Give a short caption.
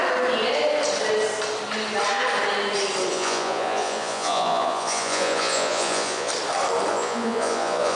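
A dog eating from a metal bowl on a concrete floor: scattered clinks and knocks of the bowl as it eats.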